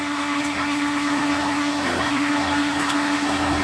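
Swimming pool filter pump running with a steady hum, water rushing through it as it flushes dirty water out of the filter.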